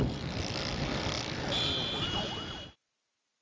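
City street traffic noise with a faint wavering, siren-like tone among it, cutting off suddenly about two and a half seconds in.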